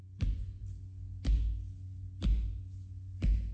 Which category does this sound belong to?
Sound effects > Natural elements and explosions